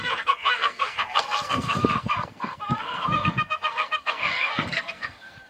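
Chickens clucking, many short calls from several birds overlapping, with a few low thumps in the middle.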